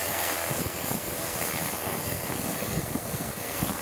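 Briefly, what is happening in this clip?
Paramotor trike's engine and propeller running steadily.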